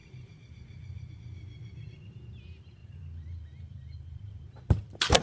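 A soccer ball kicked hard about four and a half seconds in, with a sharp knock, and a moment later a louder rushing hit as the ball strikes the goal net close to the microphone.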